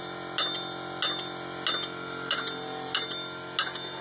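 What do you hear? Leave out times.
Graham White steel diesel-locomotive bell rung by compressed air.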